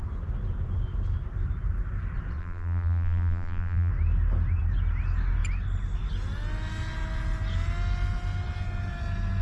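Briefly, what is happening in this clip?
Wind rumbling on the microphone, with faint repeated small bird chirps.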